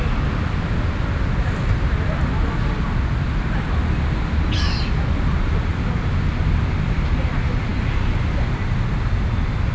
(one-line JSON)
{"title": "苓雅區仁政里, Kaoshiung City - Late at night in the park", "date": "2014-05-14 11:49:00", "description": "Running and walking people, Traffic Sound", "latitude": "22.62", "longitude": "120.30", "altitude": "4", "timezone": "Asia/Taipei"}